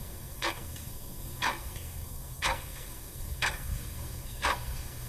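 Clock ticking, faint and even, one tick each second, over a low steady hum.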